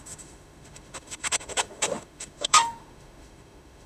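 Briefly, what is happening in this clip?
Irregular clicks, taps and light metal clinks from handling propane tank fittings and hoses.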